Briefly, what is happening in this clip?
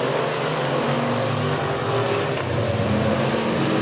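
Dirt-track race cars running on the track, several engines revving up and down as they go around.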